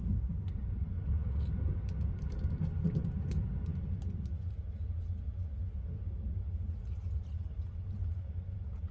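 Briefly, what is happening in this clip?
Steady low rumble of a sleeper train running, heard from inside a compartment.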